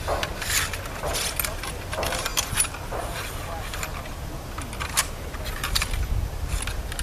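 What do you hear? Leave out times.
Flintlock muskets being loaded by hand: steel ramrods drawn, rammed down the barrels and returned, giving scattered faint metallic clicks and rattles.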